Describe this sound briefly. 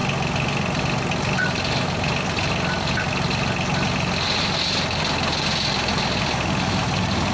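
Engine of a homemade well-drilling rig running steadily.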